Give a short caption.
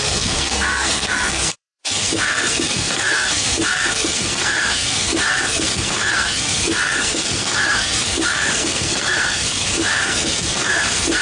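Chopped onions frying in hot sunflower oil in a large metal pan, with a steady sizzle and a spoon scraping as they are stirred.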